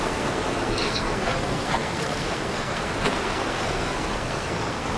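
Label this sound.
sailboat water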